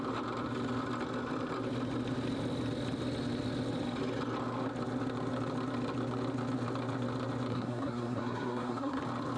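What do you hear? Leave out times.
Drill press motor running steadily as a 1/4-inch bit bores holes into redwood.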